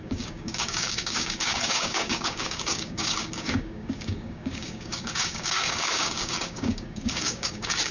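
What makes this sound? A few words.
foil wrapper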